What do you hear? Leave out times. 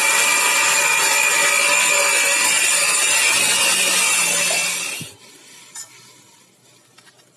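Angle grinder held in a stand, spinning up and running under load in two long stretches, cutting steel, with clicks and knocks in the gap between them.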